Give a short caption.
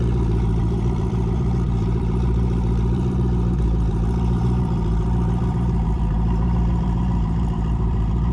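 Turbocharged iron-block 5.3 L LS V8 with a Tick Stage 2 turbo cam, heard through its exhaust.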